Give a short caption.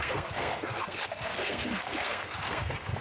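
Water splashing and slapping irregularly against the hull of a small boat.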